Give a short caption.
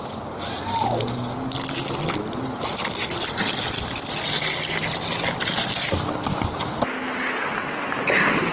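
Water from a garden hose pouring and splashing onto dry concrete mix in a wheelbarrow.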